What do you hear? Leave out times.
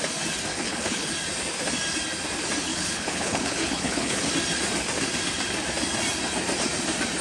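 Covered hopper cars of a freight train rolling past close by: a steady rumble of steel wheels on rail with a clickety-clack over the rail joints, swelling and easing slightly as the cars go by.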